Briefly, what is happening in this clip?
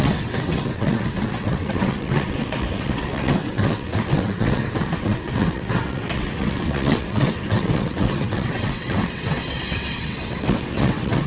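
Tank cars of a long freight train rolling past: a continuous rumble of steel wheels on rail, with frequent sharp clicks and clacks as the wheels cross rail joints.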